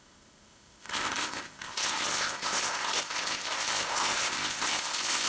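Plastic packaging bag being pulled open by hand, crinkling and rustling from about a second in, with one louder crackle a little past four seconds.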